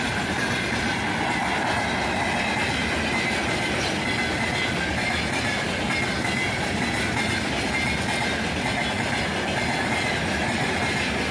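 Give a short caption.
Freight train of open gondola wagons rolling past close by: a steady, loud rumble of steel wheels on rail with clattering over the rail joints.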